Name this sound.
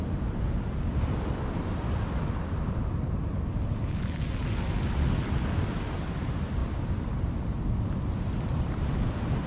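ocean surf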